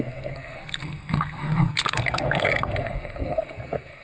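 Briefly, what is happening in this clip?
Sea kayak capsizing and being rolled back up: splashing.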